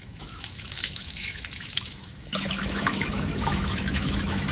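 Water from a garden hose dripping and splashing off a wet husky's coat, then, about two and a half seconds in, a sudden change to a steady rush of hose water pouring into a plastic tub.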